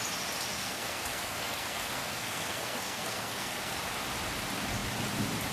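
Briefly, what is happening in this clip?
Heavy rain pouring steadily, a dense even hiss.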